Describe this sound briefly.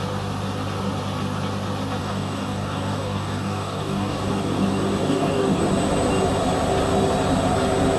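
Several Hotpoint washing machines running a spin-only cycle together.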